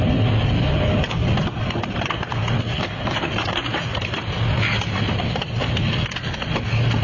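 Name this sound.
shredder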